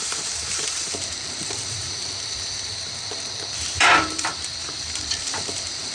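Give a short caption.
Food sizzling steadily on an outdoor barbecue grill.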